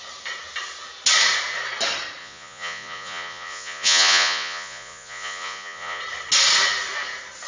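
Loaded barbell with weight plates set down on the floor between deadlift reps: three sharp clanking impacts about two and a half seconds apart, each ringing briefly, with lighter knocks in between.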